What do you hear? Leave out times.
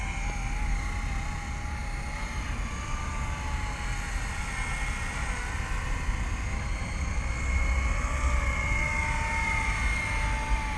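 Fixed-pitch mini RC helicopter in flight: a steady high motor-and-rotor whine whose pitch wavers up and down as it flies nearer and farther, over a low rumble.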